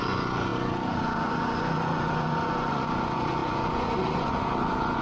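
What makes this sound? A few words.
power screed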